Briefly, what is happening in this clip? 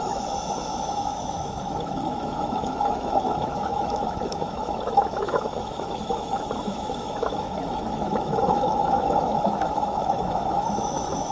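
Underwater rush of a strong current past the camera housing, a steady wash of water noise with small clicks. A scuba regulator hisses faintly a few times as the diver breathes, with some gurgling.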